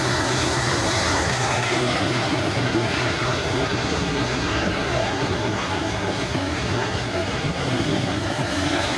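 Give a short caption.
Freight train cars rolling fast past at close range: a loud, steady rumble of steel wheels on rail with clicking over the joints and brief wheel squeals.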